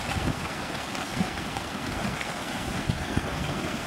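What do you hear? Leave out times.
Steady rushing noise of churning hot-spring water and venting steam, mixed with wind on the microphone.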